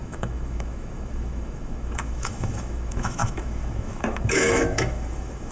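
Small clicks and light clatter from handling a small circuit board and soldering tools on a work mat, with one brief, louder rustle about three-quarters of the way in.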